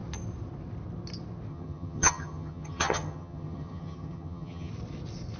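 A few sharp clinks of small ceramic ramekins against a stainless steel mixing bowl as seasonings are tipped in, the two loudest about one and a half and two and a half seconds in.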